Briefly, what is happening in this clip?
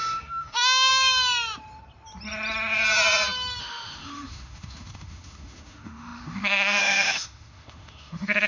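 Sheep bleating repeatedly.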